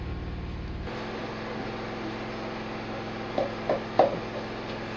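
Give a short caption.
Wooden pestle pounding mbika (squash seeds) in a wooden mortar.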